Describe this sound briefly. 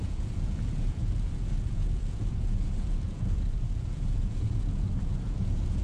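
A car driving on a wet road in the rain, heard from inside the cabin: a steady low rumble of road and engine noise with a faint hiss above it.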